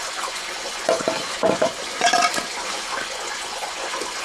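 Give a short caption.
Sharp knocks from hard strikes coming in short runs.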